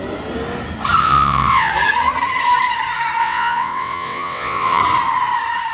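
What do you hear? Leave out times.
Lexus IS sedan drifting: the engine revs up.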